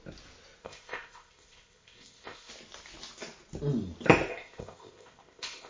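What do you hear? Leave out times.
Mouth sounds of people eating fufu and okra soup by hand: scattered chewing, lip-smacking and wet clicks.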